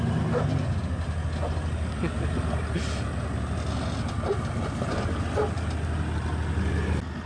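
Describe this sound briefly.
Toyota LandCruiser VDJ76's 4.5-litre turbo-diesel V8 running steadily at low revs while the truck crawls over rock in low range, with a few sharp knocks.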